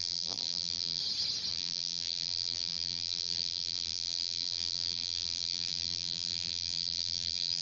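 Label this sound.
bird flock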